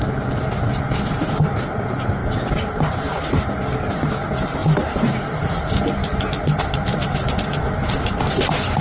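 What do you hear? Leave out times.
A metal spoon mixing soft butter cookie dough in a bowl as flour and corn starch are worked in: faint scraping and squishing with scattered light clicks of the spoon against the bowl.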